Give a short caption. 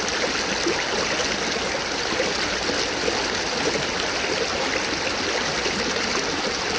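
Small rocky stream flowing over stones and shallow riffles: a steady rush of running water.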